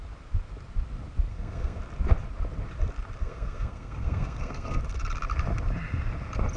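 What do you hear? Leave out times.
Wind buffeting the microphone of a camera carried by a skier.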